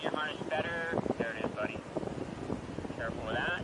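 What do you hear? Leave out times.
Wind rushing over the microphone of a paraglider in gliding flight, a steady rumble, with indistinct voices over it.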